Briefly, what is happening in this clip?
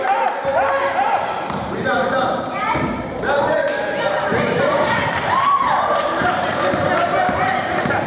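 A basketball bouncing on a hardwood gym floor as it is dribbled. Voices of players and spectators carry on throughout, echoing in the large gym.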